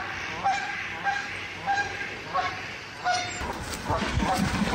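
Geese honking, faint short calls repeating about every half second to second. About three and a half seconds in, a louder run of low thuds starts under the calls.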